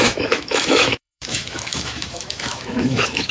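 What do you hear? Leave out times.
Close-miked eating sounds: meat being bitten off the bone and chewed wetly, in quick irregular smacks and crunches, with chopsticks clicking against the dishes.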